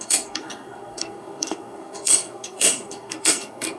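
Detent clicks of a Tektronix 475 oscilloscope's TIME/DIV rotary switch turned step by step through its sweep-speed settings for the B delayed sweep: about seven sharp clicks at uneven spacing, the two loudest a little past the middle.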